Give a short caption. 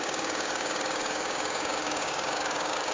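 Pneumatic air hammer running in two long runs of rapid hammering, driving the caulked edge of a filter cloth into the groove of a filter-press chamber plate.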